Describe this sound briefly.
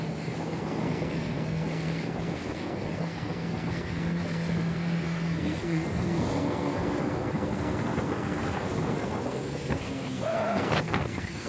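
Yamaha WaveRunner FX HO Cruiser four-stroke personal watercraft running under way, its engine note rising and falling with the throttle. Heavy wind noise on the microphone and water spray run along with it.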